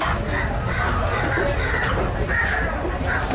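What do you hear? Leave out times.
Crows cawing repeatedly.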